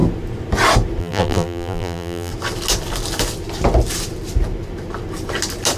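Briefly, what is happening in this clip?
Hands opening a trading-card box and pulling out the pack inside: scattered taps and clicks of cardboard with short rustles and crinkles of plastic and foil wrapping.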